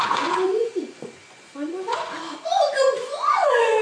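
A baby's wordless vocal sounds: short high-pitched coos and fussing noises in several bursts, building to a louder call with a rising-then-falling pitch near the end.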